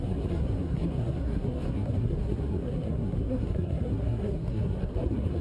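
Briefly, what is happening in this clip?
Steady wind rush over the microphone of a camera on a motorcycle riding at road speed, with the motorcycle's engine running beneath it.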